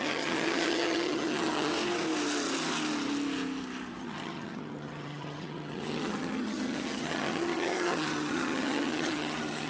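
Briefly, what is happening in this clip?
Sportsman-class stock car engines racing on an oval, revving up and easing off lap after lap, the pitch climbing and falling over and over. Loud throughout, with two brief dips as the cars get farther away.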